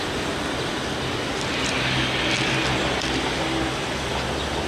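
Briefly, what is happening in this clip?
Distant electric commuter train running along the line: a faint steady rumble.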